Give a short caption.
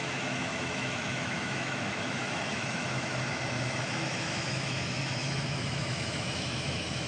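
Twin turboprop engines of a Buddha Air ATR 72 airliner running as it taxis.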